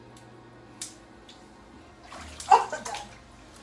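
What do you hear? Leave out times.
Milk-bath water sloshing in a bathtub as someone shifts about in it.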